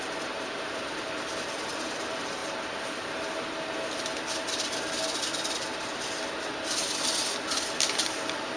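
Dry brewing yeast being shaken from a cut foil sachet over the open fermenter: soft, scattered crinkles and ticks in the second half over a steady faint hiss and a faint steady hum.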